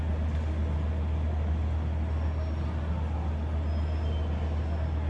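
Steady low rumble of an idling city bus, with street traffic noise.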